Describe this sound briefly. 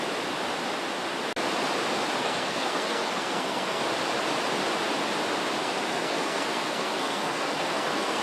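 River in flood: fast, churning floodwater rushing in a steady, loud roar.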